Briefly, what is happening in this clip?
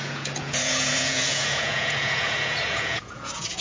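Rusty bolt being worked out of a forklift axle bracket with an adjustable wrench: a few clicks.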